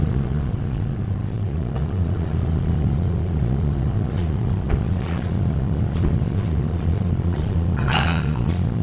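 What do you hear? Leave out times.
Steady low mechanical hum of kitchen machinery, such as a ventilation fan or refrigeration unit, running without change.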